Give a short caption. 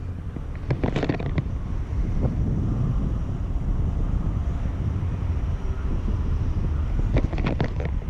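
Wind buffeting the microphone, a steady low rumble.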